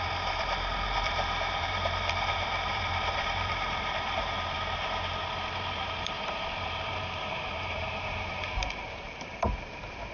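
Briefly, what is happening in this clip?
Boat motor heard underwater.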